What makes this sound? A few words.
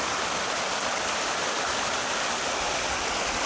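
waterfall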